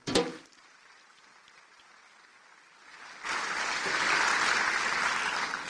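Audience applause that starts about three and a half seconds in and keeps on steadily, preceded by two brief bumps at the very start.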